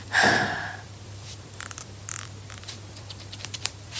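A short breathy exhale close to the microphone, then scissors snipping: a string of light, sharp clicks in the second half, over a steady low hum.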